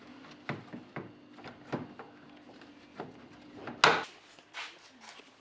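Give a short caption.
Hard plastic parts of a car's air filter housing and intake duct being handled: irregular clicks and knocks of clips and covers.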